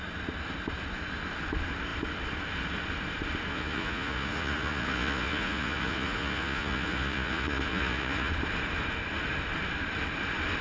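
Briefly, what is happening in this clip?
Wind rushing over the microphone during a fast descent down a mountain road, slowly growing louder as speed builds, with scattered sharp knocks.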